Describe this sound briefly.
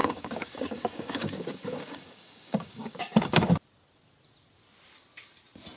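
Cardboard packaging rustling and scraping while stainless steel stove pipe sections are handled and taken out of their boxes, with many sharp metallic taps and clinks of the pipes.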